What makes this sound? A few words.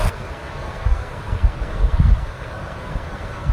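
stream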